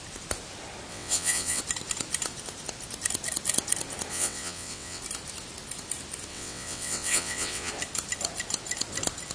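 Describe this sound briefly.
Barber scissors snipping close to a furry microphone windscreen, a crisp metallic snip on each close.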